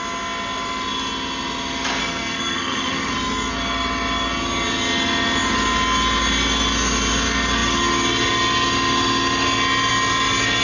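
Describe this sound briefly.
Stoneless pulveriser grinder and its blower fan running while grinding maize: a steady mechanical whine made of several held tones over a hum.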